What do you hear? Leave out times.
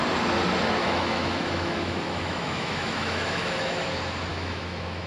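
Class 185 diesel multiple unit pulling away from the platform.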